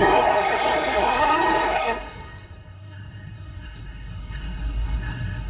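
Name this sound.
train horn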